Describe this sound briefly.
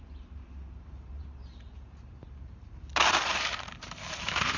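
Dry cat kibble poured into a stainless steel bowl.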